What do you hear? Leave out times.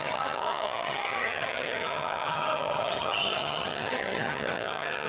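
Many young people's voices talking and calling out over each other in an echoing sports hall, with balls bouncing on the floor.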